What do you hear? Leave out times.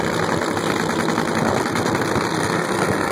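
Nitro Funny Car engines (supercharged, nitromethane-burning V8s) running at the starting line: two loud bursts of hard revving.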